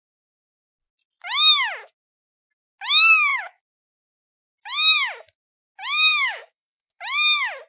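Kitten meowing to call its mother: six short, high meows, each rising then falling in pitch, one to two seconds apart, with silence between.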